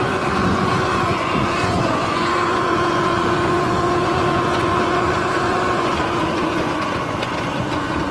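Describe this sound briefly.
Sur-Ron electric dirt bike's motor and drivetrain whining steadily at speed, with a rush of wind and tyre noise over grass.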